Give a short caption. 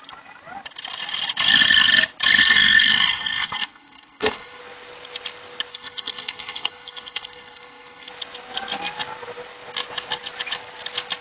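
A chisel paring a small ebony block held in a bench vise: a run of small sharp ticks and crackles as thin chips come off.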